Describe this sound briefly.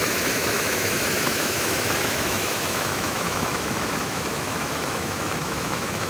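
Muddy water rushing steadily along a concrete irrigation channel.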